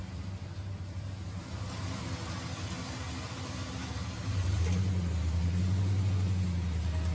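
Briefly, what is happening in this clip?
A vehicle engine revving in repeated surges under load, straining to drag a car that will not run out of a shed.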